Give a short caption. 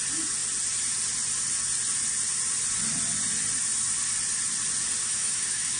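Robotic bending cell on an all-electric servo press brake at work.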